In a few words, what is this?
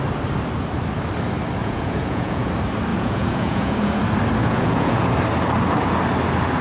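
traffic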